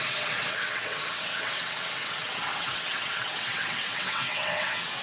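DeWalt DCF887 impact driver hammering steadily and without letup as it drives into a wooden beam, a dense rattling buzz. It is being run hard under sustained load, and its motor is overheating.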